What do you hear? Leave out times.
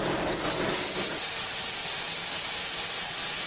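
Bolt-making machine running with a steady, hiss-like mechanical noise.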